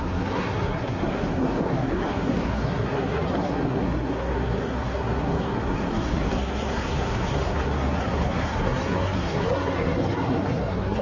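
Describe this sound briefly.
Heavy road traffic.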